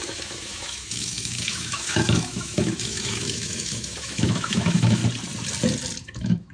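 Kitchen tap running into a stainless-steel sink while a bowl is rinsed under it, with a few knocks of the bowl against the sink. The water stops near the end.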